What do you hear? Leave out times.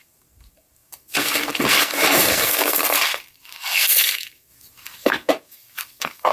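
Mixed corn and grain poured into a bucket in several short bursts.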